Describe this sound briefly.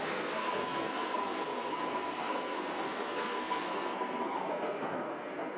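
R142A subway train pulling out of the station, its cars running past on the rails with a loud, steady rumble and rattle.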